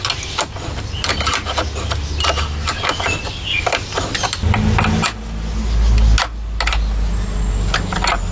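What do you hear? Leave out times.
Repeated metallic clicks and clinks of a wrench and threaded pipe union being worked as the outlet pipe is fitted to an automatic water pump, with birds chirping behind.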